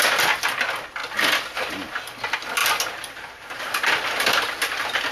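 Stiga rod hockey table in play: irregular sharp plastic clacks and knocks as the rod-turned players strike the puck and the rods rattle in their slots.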